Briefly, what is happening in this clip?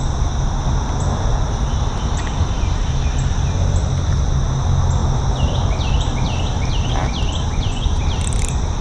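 Steady chorus of crickets and other night insects, shrilling in several high, even tones.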